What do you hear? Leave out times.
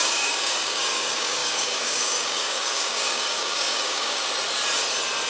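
DeWALT DWE7485 table saw running and cutting a groove in a wooden board.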